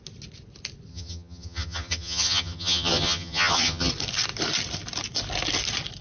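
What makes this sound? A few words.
candy wrapper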